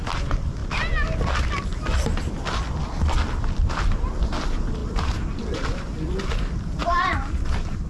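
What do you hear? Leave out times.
Footsteps of a person walking at a steady pace on a sandy dirt path, with faint voices of other people heard now and then.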